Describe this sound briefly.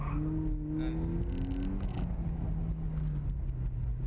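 2010 Mazda Miata's 2.0-litre four-cylinder engine heard from inside the cabin on an autocross run.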